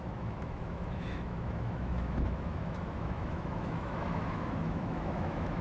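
A steady low engine hum under traffic noise that swells and fades as a vehicle passes, with one short thump about two and a half seconds in.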